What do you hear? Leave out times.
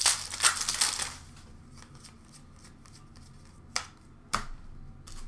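Wrapper of an Upper Deck hockey card pack crinkling and tearing as it is opened, with the cards rustling as they are handled.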